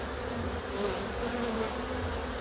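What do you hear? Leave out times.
A honey bee colony buzzing steadily in an opened hive, a low even hum with a slight waver.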